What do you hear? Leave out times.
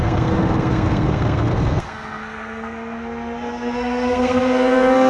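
Yamaha FZ6 motorcycle's inline-four engine at speed, heard from on the bike: a steady engine note under loud wind roar.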